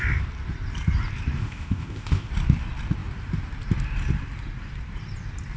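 Dull hoofbeats of a dressage horse in collected trot on a sand arena, under a low rumble.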